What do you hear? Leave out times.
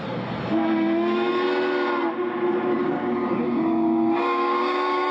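Steam locomotive chime whistle: a brief rush of steam.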